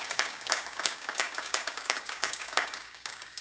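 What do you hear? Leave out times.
Congregation applauding with hand claps.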